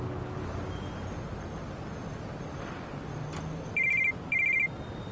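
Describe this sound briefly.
Mobile phone ringing with a trilling, bell-like ringtone.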